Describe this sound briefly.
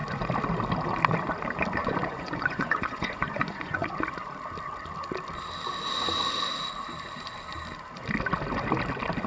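Scuba regulator breathing heard underwater.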